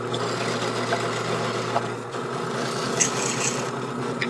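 Drill press motor running steadily while a twist bit drills screw holes in an acrylic router base plate, with a few light clicks.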